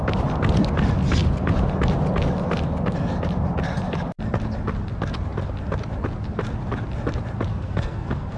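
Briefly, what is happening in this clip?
Running footsteps of Nike Vaporfly Next% 2 carbon-plated racing shoes on asphalt, a quick steady patter over a low rumble of movement and air noise.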